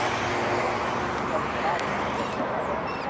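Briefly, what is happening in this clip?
Busy city street ambience: a steady hum of traffic and engines under the murmur of passers-by talking.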